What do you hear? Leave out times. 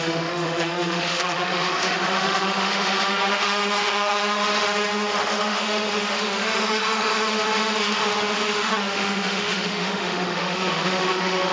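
A field of stock car engines racing on a paved oval, running hard with a steady, layered engine tone.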